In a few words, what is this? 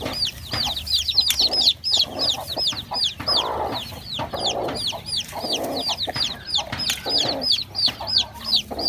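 chick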